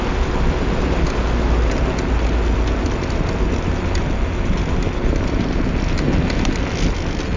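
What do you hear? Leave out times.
A scooter ride along a city street, with the steady low rumble of wheels on pavement and wind, and car traffic passing.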